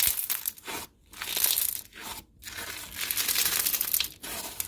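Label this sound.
slime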